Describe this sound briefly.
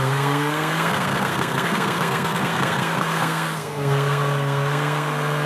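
Off-road 4x4's engine running under load, holding steady revs.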